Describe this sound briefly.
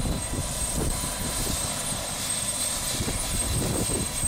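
Bell 206B Jet Ranger helicopter running on the ground with its rotor turning: a continuous rotor and turboshaft engine noise with a steady high turbine whine.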